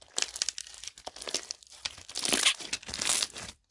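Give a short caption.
Hands squishing, pressing and stretching thick white slime with small coloured beads mixed in, making quick crackling pops and clicks.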